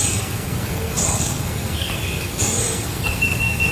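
Woodland birds calling: three short high chirps, then near the end a longer steady note, over a low background rumble.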